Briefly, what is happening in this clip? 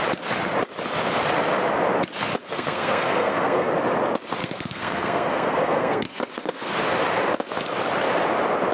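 Fireworks display: a continuous barrage of shells bursting.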